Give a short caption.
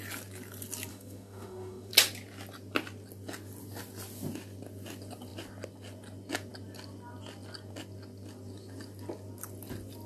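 Close-up chewing and crunching of crispy breaded fried shrimp and salad.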